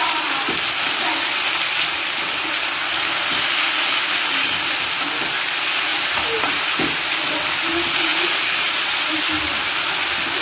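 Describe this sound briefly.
Chicken breast strips sizzling in oil in a non-stick frying pan while a wooden spatula stirs them.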